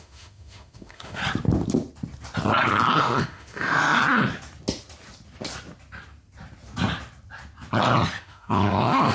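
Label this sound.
dog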